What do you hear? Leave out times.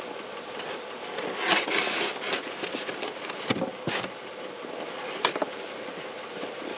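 Boots crunching and scuffing in packed snow, with scraping and several sharp knocks, as a person works at a stuck car's front wheel, over a faint steady hum.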